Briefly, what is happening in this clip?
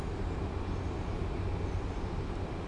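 Steady low rumbling background noise with no speech, with a few faint ticks.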